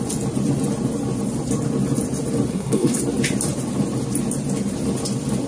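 Wood fire burning in a fireplace: a steady low rush of flames with scattered crackles and pops from the logs, and one sharper pop about three and a half seconds in.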